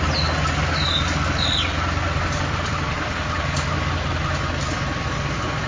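Diesel locomotive engine idling with a steady low hum. Three short high chirps sound in the first two seconds.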